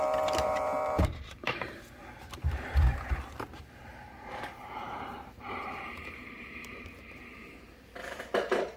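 Steady audio feedback tone from the TV speaker with the camcorder's microphone right next to it, cut off with a sharp click about a second in as a cable is unplugged. Then quiet cable handling and button clicks on the camcorder.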